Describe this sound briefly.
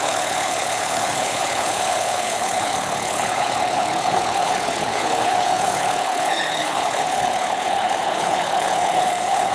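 Two radio-controlled scale models of Hamm H20i single-drum road rollers running, a steady engine-like drone with a constant mid-pitched hum.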